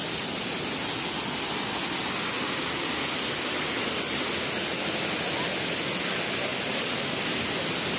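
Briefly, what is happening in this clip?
A waterfall rushing down a rocky cascade close by: a steady, unbroken roar of falling water.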